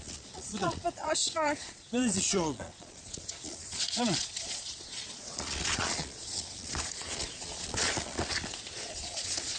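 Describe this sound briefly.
Footsteps of several people walking down a dry, stony slope, with scattered crunches and clicks of stones underfoot.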